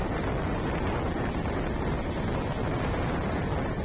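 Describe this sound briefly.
Steady rush of wind buffeting the microphone over the running rumble of a moving train.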